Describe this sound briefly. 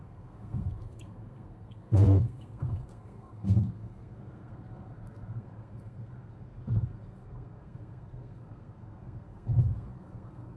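Steady low road and engine rumble inside a moving Toyota car's cabin.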